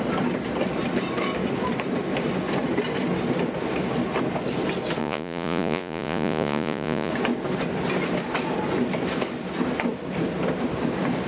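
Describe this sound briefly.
Passenger train rolling along the track, heard from the moving car: a steady rumble of wheels on rail with clicks as the wheels pass over rail joints.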